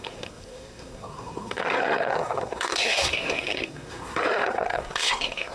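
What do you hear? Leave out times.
Peanuts being dry-roasted in a metal wok, stirred with a metal spatula: a dense rattle and scrape of nuts and spatula against the pan.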